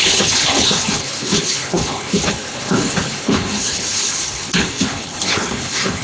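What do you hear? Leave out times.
Spatula stirring and scraping a thick coconut and sugar mixture in a nonstick frying pan as it cooks on the stove. Frequent irregular clicks and scrapes of the spatula against the pan.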